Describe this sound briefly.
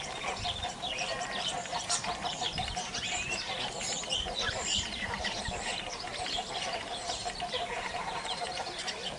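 A flock of grey domestic geese honking and gabbling, many short overlapping calls without a break.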